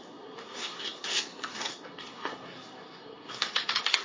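Small paperboard box being picked up and handled: scattered scraping and rustling, then a quick run of sharp taps near the end as it is tipped and worked to get its contents out.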